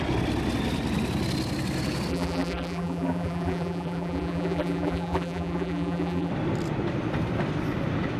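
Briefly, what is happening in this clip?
Two Class 47 diesel locomotives, each with a Sulzer 12LDA28 V12 engine, hauling coaches away under power.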